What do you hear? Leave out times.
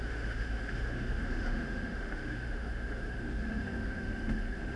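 Engine of the camera's own vehicle running steadily while driving a rutted dirt track, with frequent short knocks and rattles from the bumps.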